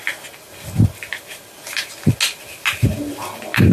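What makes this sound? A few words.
pop-it toy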